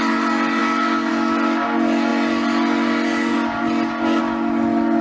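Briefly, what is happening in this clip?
Steam train whistle sounding one long, unbroken blast: several steady pitches sound together as a chord over a breathy hiss.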